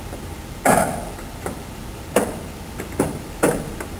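Keys struck one at a time on a computer keyboard: about five separate clacks at uneven intervals, the first, about a second in, the loudest.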